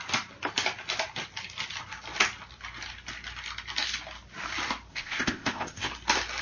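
Cardboard and plastic toy packaging rustling, with irregular crinkles and small clicks, as hands work twist ties loose to free a toy figure from its backing.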